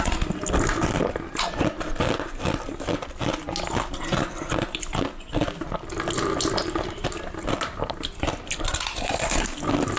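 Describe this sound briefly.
A hard, translucent green food shell being bitten and chewed up close, with a dense run of crisp crunches and crackles.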